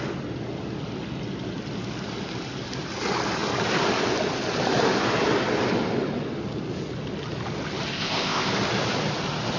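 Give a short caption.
Small waves washing against the shore, with wind on the microphone.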